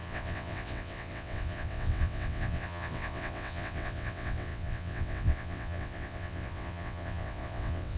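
A dog panting quickly and steadily, with its mouth open and tongue out, along with a couple of soft low thumps.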